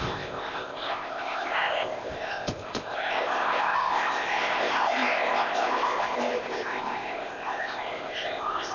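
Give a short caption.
Boxing arena crowd noise: many overlapping voices shouting, with a few sharp thuds of gloved punches landing.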